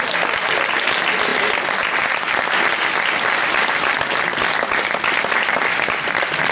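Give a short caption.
An audience applauding steadily, a dense, sustained patter of many hands clapping.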